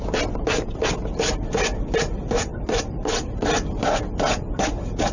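Hand sanding a wooden whirligig cutout with 150-grit sandpaper: quick back-and-forth scratching strokes, about three a second, steady throughout.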